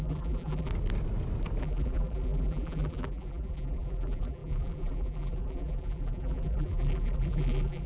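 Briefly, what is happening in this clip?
Steady low rumble of a vehicle driving on a snow-packed road, heard from inside the cabin: tyre and engine noise.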